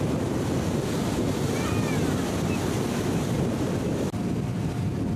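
Wind buffeting the microphone and water rushing against the hull of a fishing boat under way on choppy sea, a steady, dense noise.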